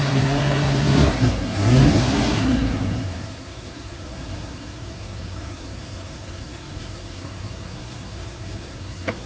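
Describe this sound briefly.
Ford Mustang II engine running at a low idle.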